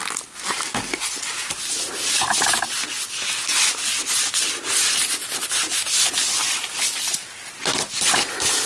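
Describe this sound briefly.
Wool pad wiping leather dye onto a leather strap: repeated scratchy rubbing strokes, with a few sharp knocks in between.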